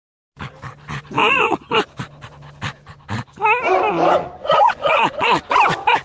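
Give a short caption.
A dog barking and whining in many short calls.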